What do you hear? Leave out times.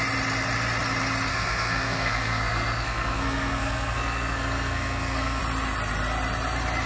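A New Holland TS6.125 tractor's diesel engine running steadily as the tractor drives slowly, with a steady low hum.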